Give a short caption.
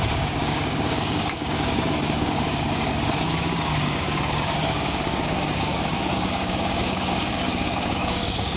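Homemade engine-driven circular sawmill running steadily, its large blade ripping lengthwise through a log.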